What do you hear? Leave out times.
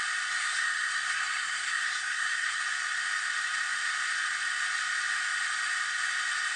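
ORCA Blitreme 3 brushless RC motor running at full throttle, about 22,000 rpm, spinning a load motor through a 31-tooth pinion and spur gear: a loud, steady high-pitched whine of motor and gear mesh.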